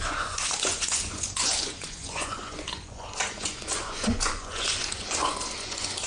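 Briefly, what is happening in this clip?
A person eating: biting and chewing, with irregular crunches and crackles.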